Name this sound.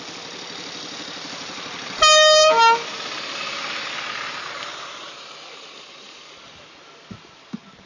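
police siren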